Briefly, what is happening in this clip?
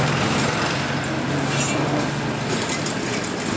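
Steady background noise: a low hum under an even hiss, slowly growing fainter, with a few faint ticks.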